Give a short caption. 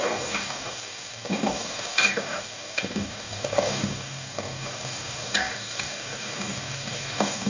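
Metal ladle stirring black-eyed peas into sizzling masala in an aluminium pot: irregular scrapes and clinks of the ladle against the pot over a steady sizzle.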